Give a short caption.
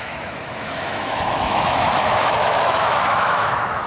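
A vehicle passing by.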